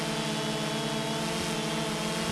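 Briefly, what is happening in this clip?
Drone's electric motors and propellers running in hover and slow flight.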